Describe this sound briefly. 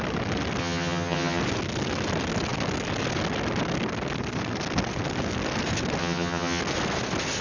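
Wind blowing across a handheld phone's microphone, a loud, steady rushing noise.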